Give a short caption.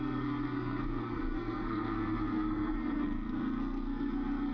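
Honda CB500F's parallel-twin engine running as the motorcycle rides along.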